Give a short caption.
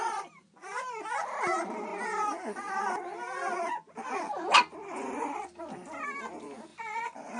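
A litter of Staffordshire Bull Terrier puppies whining and whimpering, many short high cries tumbling over one another, with a few pauses.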